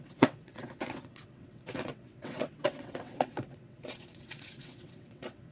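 Household objects being handled and put away: a quick jumble of clattering knocks and rustling, sped up, with a sharp knock about half a second in.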